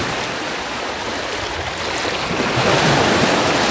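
Small sea waves breaking and washing up the shallow shore in a steady rush of surf, swelling a little in the second half.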